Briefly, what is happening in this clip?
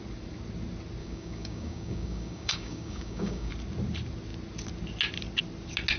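Small glass nail polish bottles and their caps clicking as they are handled.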